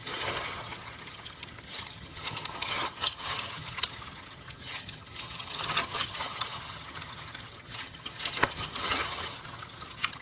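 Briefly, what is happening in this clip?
Green crunchy slime packed with small foam beads being squeezed and kneaded by hand.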